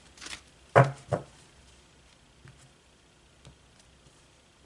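Oracle cards being handled: a few light card clicks, then two sharp taps close together about a second in, then faint handling.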